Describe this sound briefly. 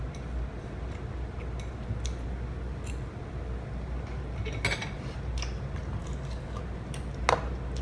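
A man eating with a fork from a china plate: quiet chewing.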